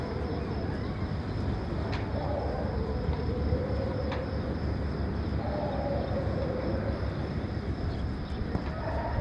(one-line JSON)
{"title": "Marina Kalkan, Turkey - 915d distant dog fight", "date": "2022-09-22 06:20:00", "description": "Recording of a distant dog fight in the early morning\nAB stereo recording (17cm) made with Sennheiser MKH 8020 on Sound Devices MixPre-6 II.", "latitude": "36.26", "longitude": "29.41", "altitude": "6", "timezone": "Europe/Istanbul"}